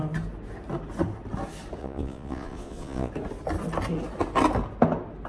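Cardboard packaging rubbing and scraping as an inner box is lifted out of its outer carton, with a few sharp knocks and taps near the end.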